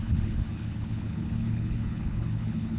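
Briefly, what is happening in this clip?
Riding lawn mower engines running steadily in a low hum.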